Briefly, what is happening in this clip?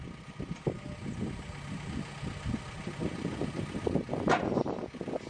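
CAT 420F backhoe loader's diesel engine running while the backhoe boom, stick and bucket are moved hydraulically, with irregular louder swells and a few sharp knocks over the steady engine note.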